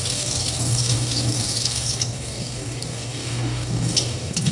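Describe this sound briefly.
Kitchen faucet running into a stainless-steel sink.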